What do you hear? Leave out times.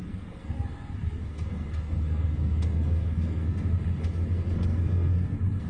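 Inside the passenger cabin of a 2017 GAZelle Next minibus under way: a steady low rumble from its Evotech engine and the road.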